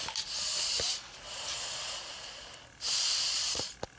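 Breathing close to the microphone, three breaths about a second each, the last the loudest. A few light clicks, likely the phone being handled, fall between them.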